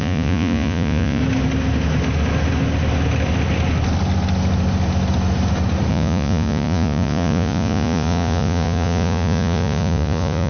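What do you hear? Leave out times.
Buggy engine pulling away and accelerating.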